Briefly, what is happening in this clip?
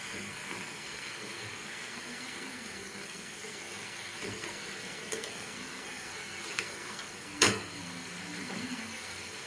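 Meat sizzling in hot oil in a pan while a metal ladle stirs it, with small scrapes and knocks of the ladle against the pan.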